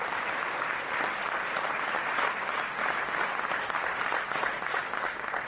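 Theatre audience applauding steadily, many hands clapping together.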